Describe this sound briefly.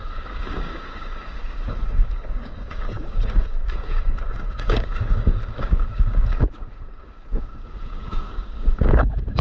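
Water splashing and rushing close around a surfboard as a small wave is paddled for, ridden through whitewater and washes into the shallows.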